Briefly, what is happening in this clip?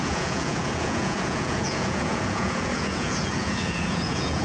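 Steady road traffic noise.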